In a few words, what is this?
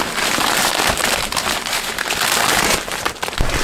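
plastic sheet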